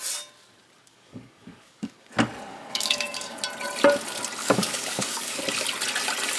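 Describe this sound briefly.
Tap water running into a sink over a cast iron skillet as it is scrubbed with a steel wool pad, washing off crud softened by oven cleaner, with scattered knocks of the pan and scrubbing.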